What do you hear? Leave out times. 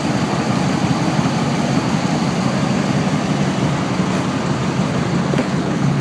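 1982 Chevrolet El Camino's engine idling steadily.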